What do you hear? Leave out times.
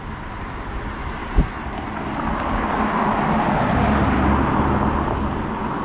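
Street traffic with a road vehicle passing close by.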